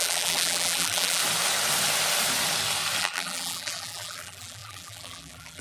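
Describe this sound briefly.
Cumin seeds, ginger and green chillies sizzling in hot oil in a kadhai while being stirred with a silicone spatula.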